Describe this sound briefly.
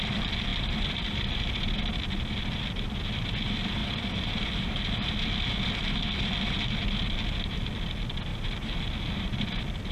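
Airflow rushing over a camera microphone in paraglider flight: a steady rush with low buffeting rumble, swelling and easing slowly.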